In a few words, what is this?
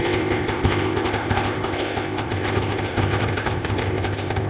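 meat grinder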